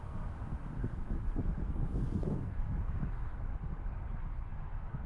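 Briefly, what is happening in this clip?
Wind rumbling on the microphone, with the steady whine of a small quadcopter drone's propellers as it flies around.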